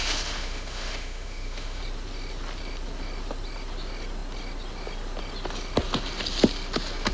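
A cricket chirping steadily, about three short chirps a second. From about five and a half seconds in, a quick run of footsteps on a dirt path.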